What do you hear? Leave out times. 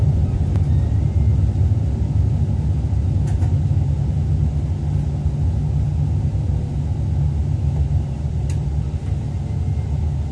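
Steady low rumble of an electric train running along the line, heard inside the driver's cab, easing off slightly as it goes. A few faint sharp clicks are scattered through it.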